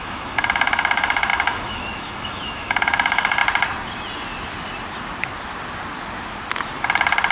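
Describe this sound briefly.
Male downy woodpecker drumming on a wooden utility pole.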